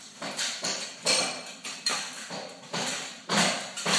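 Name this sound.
demolition debris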